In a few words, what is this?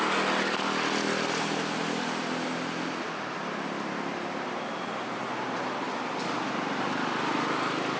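engine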